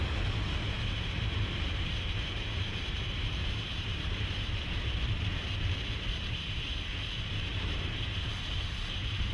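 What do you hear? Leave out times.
Loud, steady rush of freefall wind buffeting a camera's microphone.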